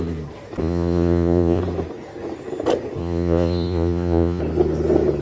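Low engine-like "brrrm" revving, rising and falling in pitch, made by mouth for a toy bus. It comes in three runs with short breaks between them, and there is a sharp click in the second break.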